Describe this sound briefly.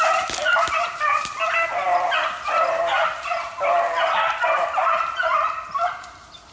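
Pack of beagles baying together as they run a trail, several overlapping voices.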